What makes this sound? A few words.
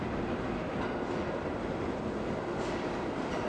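subway train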